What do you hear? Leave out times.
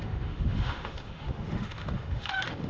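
Wind buffeting the microphone, a steady low rumble, with faint voices in the background.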